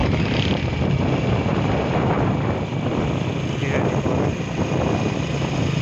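Engine of a moving road vehicle running steadily, with wind and road noise rushing over it.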